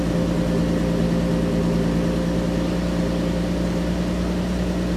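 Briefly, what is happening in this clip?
Lexus IS300's 2JZ-GE inline-six idling just after a cold start on its stock header, running steadily.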